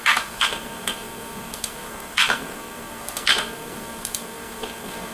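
Scattered single clicks of a computer keyboard and mouse being worked, about eight sharp clicks spread over five seconds, over a faint steady hiss.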